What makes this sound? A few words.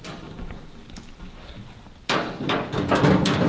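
body panel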